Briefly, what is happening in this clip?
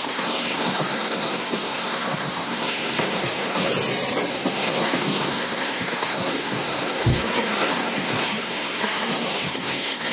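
Brazing torch flame hissing steadily while copper refrigerant line is brazed onto a scroll compressor's suction and discharge stubs.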